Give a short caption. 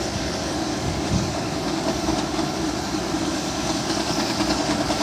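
Diesel engine of an Autocar front-loader garbage truck running steadily, heard from across the lot.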